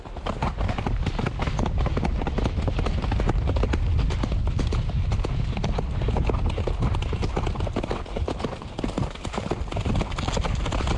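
Hoofbeats of a horse moving fast on a leaf-covered dirt track, a dense run of thuds.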